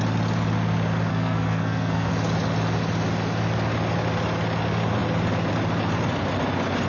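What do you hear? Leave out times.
Heavy military vehicles on the move, their engines running steadily under a constant loud noise.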